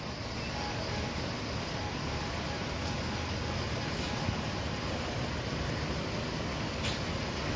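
Diesel engine of an inter-city coach running with a steady low drone as the bus moves slowly across the terminal, with two short faint hisses about four and seven seconds in.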